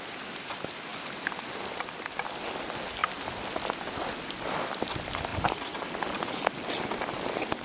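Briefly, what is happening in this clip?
Steady rain falling.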